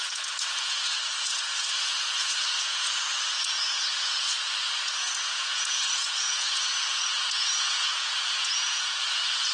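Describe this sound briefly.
Scattered sharp clicks of a male common chaffinch pecking and cracking sunflower seeds among loose husks on a feeder tray, over a steady hiss.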